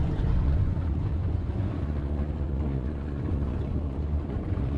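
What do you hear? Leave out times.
Triple Mercury engines of a Fountain 47 Lightning powerboat running steadily with a deep, even engine note.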